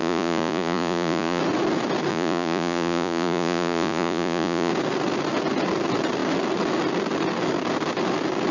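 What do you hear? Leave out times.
A massed barrage of daylight fireworks: thousands of crackling stars and shots fire at once and merge into one dense, unbroken crackle.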